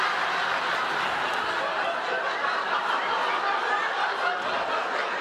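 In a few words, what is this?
audience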